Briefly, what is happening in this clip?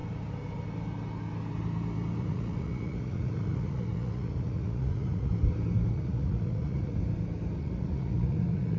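Toyota 1JZ-GTE VVTi 2.5-litre turbocharged inline-six in a Nissan D22 pickup, idling steadily with a low even rumble.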